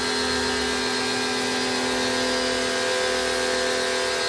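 Electric high-pressure washer running steadily under load, its motor and pump giving a constant hum with several steady tones over the hiss of the water jet.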